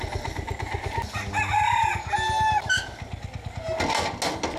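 Motorcycle engine idling with a steady low pulse, while a rooster crows once a little after a second in. Near the end come two sharp clanks from a metal gate being pulled shut.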